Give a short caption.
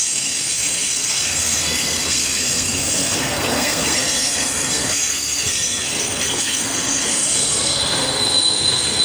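Double-stack intermodal freight cars rolling past close by: a steady rumble of steel wheels on rail.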